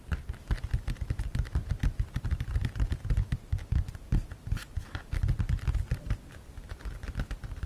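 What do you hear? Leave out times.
Fingernails tapping and scratching rapidly on the lid of an Acer Aspire 3 laptop held right against the microphone, many quick ticks over a deep thudding.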